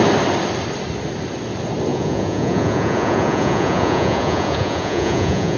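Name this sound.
ocean waves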